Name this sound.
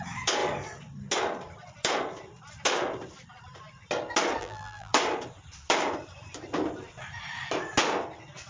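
hammer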